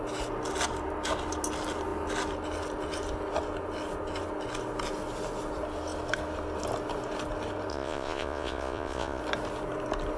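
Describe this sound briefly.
Wooden spatula stirring and scraping granulated sugar around an enamel saucepan as it melts into dry caramel: a gritty rasp with many small clicks of the spatula against the pan, over a steady hum.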